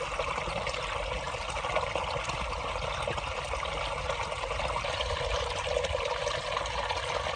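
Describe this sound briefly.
Water trickling steadily, an even running-water sound with no distinct splashes.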